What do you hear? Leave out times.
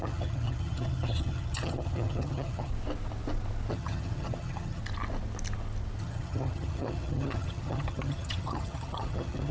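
A person chewing and eating with their fingers: many short, irregular mouth clicks and chewing sounds, over a steady low hum.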